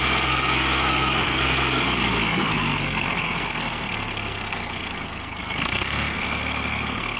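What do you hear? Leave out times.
Swaraj 855 tractor's three-cylinder diesel engine under full load, straining to drag a fully loaded trolley that is stuck in soft sand.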